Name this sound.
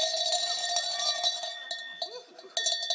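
bell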